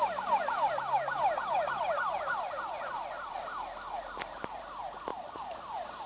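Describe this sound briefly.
Fire engine sirens turning out.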